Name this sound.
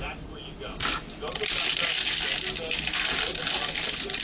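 card pack wrapper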